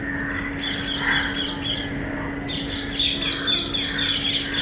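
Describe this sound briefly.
Crows cawing and parrots screeching in bouts of harsh calls, over a faint steady hum and a few low rumbles.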